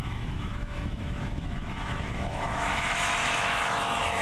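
Single-engine light sport aircraft running at takeoff power as it lifts off and flies past, its propeller and engine note building up strongly about two and a half seconds in. The pitch glides down near the end as it passes.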